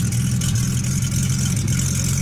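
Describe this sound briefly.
Classic Porsche 911's air-cooled flat-six idling steadily with a deep, even note.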